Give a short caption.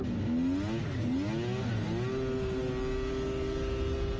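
Snowmobile engine running at trail speed.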